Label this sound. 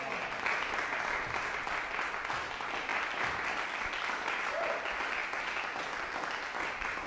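applause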